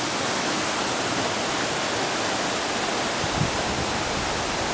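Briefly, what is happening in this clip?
Small waterfall pouring into a rock plunge pool: a loud, steady rush of falling water that does not let up.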